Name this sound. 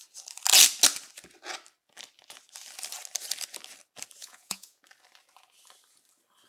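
packaging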